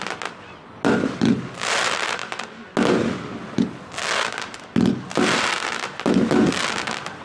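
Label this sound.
fireworks cake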